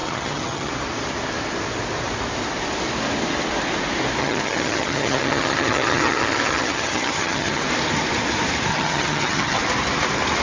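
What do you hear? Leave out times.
Two spirit-fired Falk live-steam locomotives double-heading a tinplate O gauge freight train on metal track.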